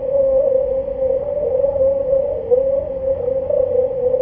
Waterharp installation Kaunas, Lithuania
Recorded during the 'Environmental Sound Installation' workshop in Kaunas
13 April